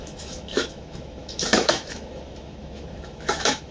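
A knife cutting the packing tape and cardboard of a box: three short scraping strokes, about half a second in, about one and a half seconds in (the loudest) and near the end, with small ticks and rustles of the box between.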